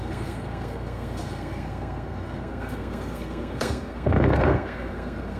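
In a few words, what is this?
thump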